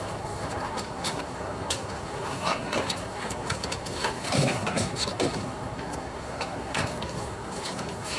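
Scattered knocks and clunks as a metal outrigger arm is pushed into its fitting on a catamaran hull, the loudest clunk about halfway through, over a steady low hiss.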